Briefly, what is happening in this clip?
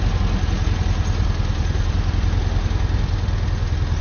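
Birds chirping over a quiet outdoor background.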